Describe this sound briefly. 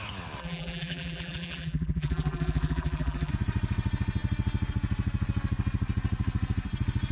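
Four-wheeler (ATV) engine running while its winch hauls a log on a cable. After a nearly silent start it drones steadily.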